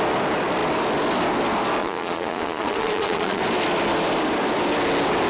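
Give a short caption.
A pack of pavement late model stock cars racing at speed, their V8 engines blending into one steady, continuous engine noise with a faint tone that drifts gently up and down as the cars pass.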